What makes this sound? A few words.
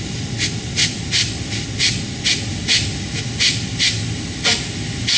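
air nozzle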